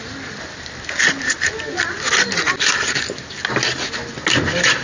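Rohu fish head being cut apart on a boti blade: a run of short, sharp crunching and scraping cuts through bone and flesh, starting about a second in.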